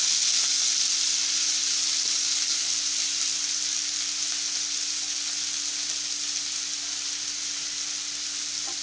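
Fresh chopped fenugreek (methi) leaves sizzling in hot oil in a non-stick frying pan, a steady hiss that slowly dies down as the wet leaves cook. A faint steady hum runs underneath, with a few faint ticks near the end.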